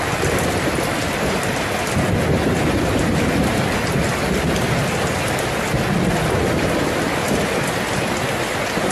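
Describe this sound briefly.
Steady rain.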